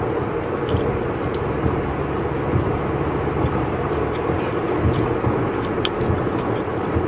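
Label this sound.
car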